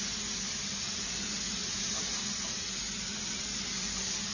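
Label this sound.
spray gun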